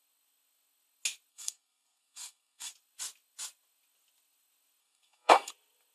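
Six short squirts of aerosol contact cleaner spray, each a fraction of a second, applied sparingly to a sticky potentiometer. About two seconds later comes a single louder knock.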